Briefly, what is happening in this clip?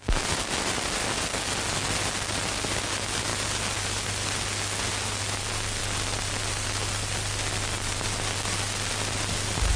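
Steady hiss and low hum of a soundtrack with no recorded sound.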